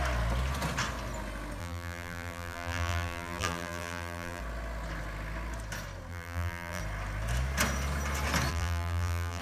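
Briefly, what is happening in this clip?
Kubota compact tractor's diesel engine working under changing load. Its speed rises and falls again and again as the tractor drives back and forth with its front loader.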